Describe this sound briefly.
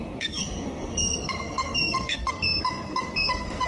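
A flock of waterbirds on a lake calling, noisy and loud.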